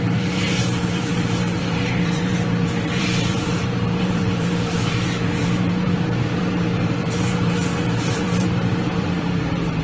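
Shoe repair finishing machine running steadily, with intermittent rasping as a rubber heel piece is roughed up on its sanding wheel before gluing; its hum drops in pitch near the end as it winds down.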